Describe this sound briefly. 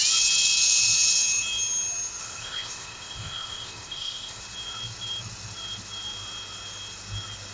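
High-speed air-turbine dental handpiece with a red-stripe finishing diamond bur, running with a faint, steady high whine while it finishes the margin of a front-tooth crown preparation.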